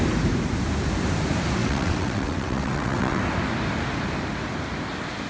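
Heavy shorebreak surf crashing and washing up a sand beach, a dense, steady rush of water that eases off gradually over the last couple of seconds.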